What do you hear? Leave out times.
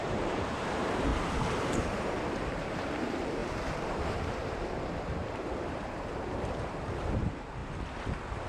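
Rushing river water, a steady roar of whitewater, with wind buffeting the microphone in irregular low thumps.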